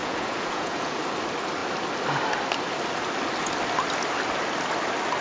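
River water running steadily over stones, with a few faint ticks of drips or small splashes.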